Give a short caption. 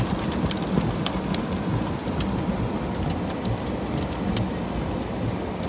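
Heavy hailstorm: a dense, steady downpour of hail and rain.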